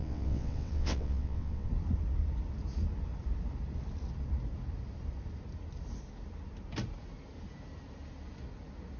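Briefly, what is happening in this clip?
Low road-and-engine rumble of a car driving through city streets.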